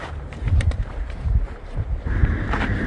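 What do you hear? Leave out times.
Footsteps and trekking-pole taps crunching along a gravel and dirt trail as a backpacker walks steadily.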